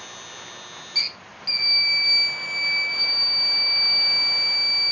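UPS alarm beeper sounding as a real load is plugged in: a faint high whine of several tones, one short beep about a second in, then a continuous high-pitched beep from under two seconds in.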